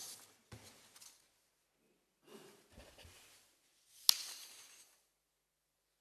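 A group of people sitting down on wooden chairs: rustling cloth and soft knocks, with one sharp knock about four seconds in, then the room falls quiet.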